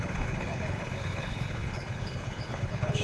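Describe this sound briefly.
Outdoor background of indistinct voices over a steady low rumble.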